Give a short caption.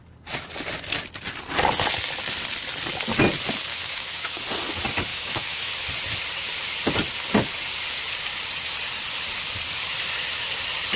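Sliced pork belly sizzling in a hot nonstick frying pan.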